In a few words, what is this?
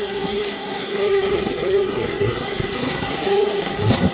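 winch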